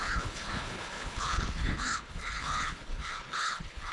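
Crows cawing: a run of about eight short calls, several coming two in quick succession.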